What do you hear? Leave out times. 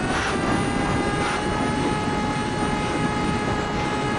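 Electric motor and pusher propeller of a Parkzone Icon A5 RC foam plane in flight, heard from a camera on its cockpit: a steady high whine over wind rushing past the microphone.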